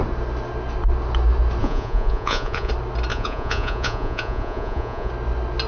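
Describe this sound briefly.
Metal bullet-shaped thermos tumbler and its screw-on top clinking and knocking as they are handled, with scattered sharp clicks.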